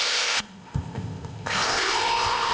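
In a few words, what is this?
grinder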